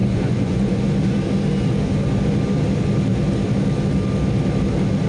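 Cabin noise inside an Embraer 190 airliner taxiing: its twin CF34 turbofan engines at taxi power and the rolling of the aircraft give a steady, loud, low rumble with a faint whine above it.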